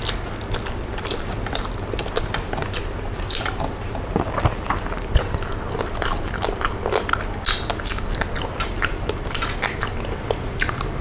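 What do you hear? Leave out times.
Close-miked chewing of a mouthful of rice and hilsa fish eaten by hand, with many short wet smacks and clicks of lips and tongue.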